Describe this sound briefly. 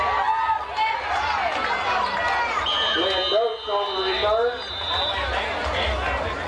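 Football spectators' crowd chatter: several people talking and calling out at once, over a steady low rumble.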